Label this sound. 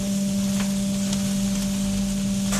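hum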